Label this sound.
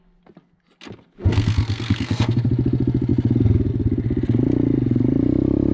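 dirt bike engine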